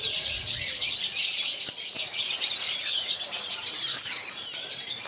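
Many caged songbirds chirping and twittering at once: a dense, continuous chorus of high chirps.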